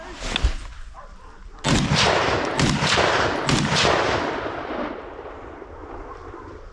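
Three shotgun shots fired about a second apart while hunting wild boar, each trailing off in a long echo. The sound cuts off suddenly near the end.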